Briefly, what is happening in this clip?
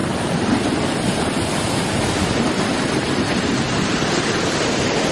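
Steady wind rushing over the microphone, mixed with surf breaking and washing against the rocks of a jetty.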